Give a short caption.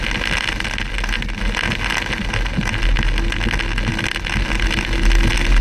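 Heavy rain and wet-road noise heard from inside a moving car: a steady wash of rain and tyre spray over a low rumble.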